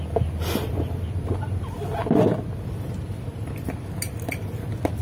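Yardlong beans being handled and gathered into a bundle by hand: scattered light rustles and small clicks as the pods are shifted and straightened. One short, louder call-like sound stands out about two seconds in.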